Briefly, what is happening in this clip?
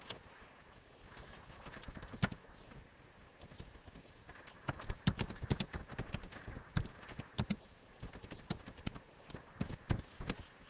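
Computer keyboard being typed on: irregular runs of key clicks, over a steady high-pitched hiss.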